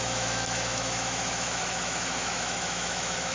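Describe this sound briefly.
Engine of a Niftylift SD64 self-propelled boom lift running steadily as the machine drives.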